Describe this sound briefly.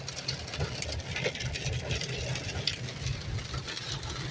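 Inside a car's cabin while driving through heavy rain: a steady engine hum, with rain pattering on the roof and windshield.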